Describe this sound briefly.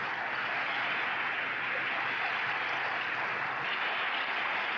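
Gentle waves washing on a shingle beach.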